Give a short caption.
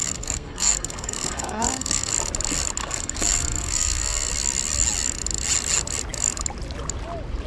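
Shimano Twinpower 4000XD spinning reel whirring steadily under the load of a hooked fish, with scattered clicks.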